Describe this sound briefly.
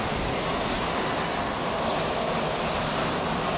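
Airbus A380-800 jet airliner's four Rolls-Royce Trent 970 turbofans at takeoff climb power: a steady rushing jet noise as the aircraft climbs away.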